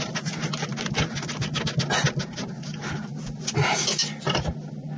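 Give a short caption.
Brass fitting on a corrugated stainless gas line being threaded back on by hand and tightened with a wrench: scattered light metal clicks and scrapes over a steady low hum.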